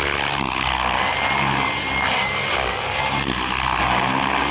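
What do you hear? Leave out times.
Align T-Rex 600 electric RC helicopter flying aerobatics: the high whine of its motor and gears over the buzz of the rotor blades, rising and falling in pitch as it manoeuvres and moves about.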